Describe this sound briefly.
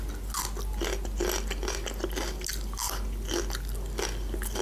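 Close-miked crunching and chewing of a raw green bell pepper slice, with many crisp bites and chews.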